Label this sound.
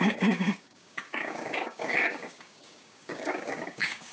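dog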